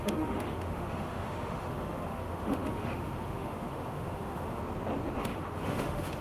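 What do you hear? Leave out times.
Steady road and drivetrain noise heard inside a motorhome's cabin at highway speed.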